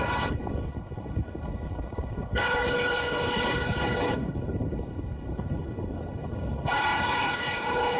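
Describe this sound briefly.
Train horn blowing in about eight separate blasts, mostly getting longer as they go, the last two deeper in pitch.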